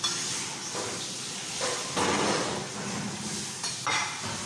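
Spoon and fork on a plate while eating: a short, louder noisy scrape a little over two seconds in, and a sharp ringing clink near the end.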